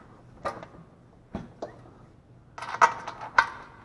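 Small clicks and rattles of a steel bolt and washer against hard plastic engine covers as the bolt is worked into place, a few single clicks first and a busier cluster about three seconds in.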